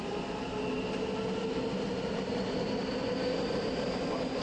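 Tokyo Metro 8000 series subway train running through a tunnel, heard from inside the car: a steady loud rumble of wheels on rail and tunnel noise, with a faint motor whine slowly rising in pitch.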